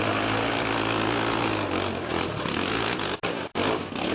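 Dirt bike engine running hard under load as the bike climbs a steep slope, steady at first, then more uneven. The sound cuts out briefly twice about three and a half seconds in.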